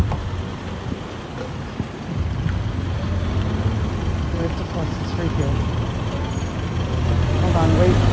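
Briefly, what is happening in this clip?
Wind buffeting the phone microphone over road traffic going by.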